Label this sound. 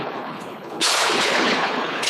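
gunshot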